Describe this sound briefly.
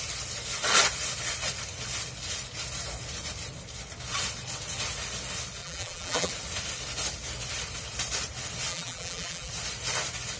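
Thin disposable plastic gloves crinkling and rustling as hands tear cooked chicken into shreds. A few sharper rustles stand out over a steady background hiss.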